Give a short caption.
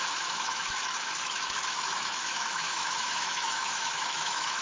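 Kitchen faucet spray running steadily, its streams splashing onto a bathing African grey parrot and the stainless steel sink.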